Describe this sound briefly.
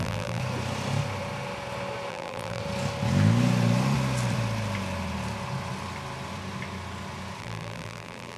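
UAZ-469 off-roader's engine revving hard under load as it climbs a steep, rutted forest slope.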